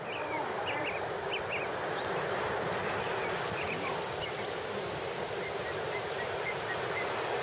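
Surf breaking on a beach, a steady wash of waves, with small birds chirping now and then, mostly in the first half.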